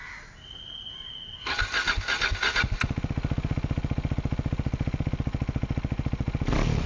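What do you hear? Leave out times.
KTM RC 390's single-cylinder engine through a replica Kurlapovic exhaust.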